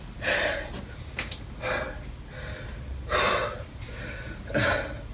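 A man gasping for breath, four heavy breaths about a second and a half apart, the last the loudest: winded from a one-minute maximum-reps set of bar dips.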